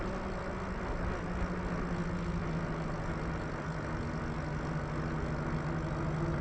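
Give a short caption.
Electric bike riding at speed: a steady hum-whine from the drive and tyres over wind rush.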